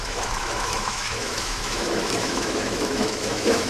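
Steady frying sizzle from shredded parotta in a hot nonstick pan as raw eggs are poured in and stirred with a wooden spatula.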